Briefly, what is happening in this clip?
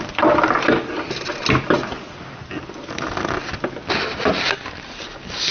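Plastic Buzz Lightyear action figure being handled and posed: scattered clicks and knocks of its hard plastic limbs and joints, some against a wooden tabletop, with light rubbing between.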